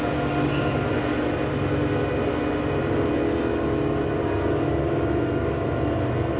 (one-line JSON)
{"title": "neoscenes: Splinter Orchestra at the ABC, live", "latitude": "-33.88", "longitude": "151.20", "altitude": "20", "timezone": "Australia/NSW"}